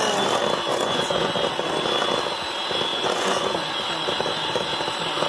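Handheld electric mixer running at a steady speed, its beaters working butter, sugar and eggs in a glass bowl, with a steady high motor whine.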